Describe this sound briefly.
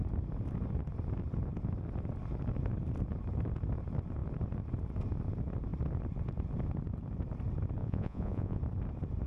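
Steady wind noise buffeting the microphone while riding a road bike at time-trial speed: an unbroken low rumble of rushing air.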